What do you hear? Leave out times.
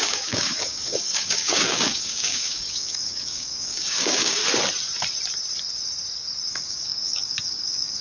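Steady, high-pitched drone of an insect chorus.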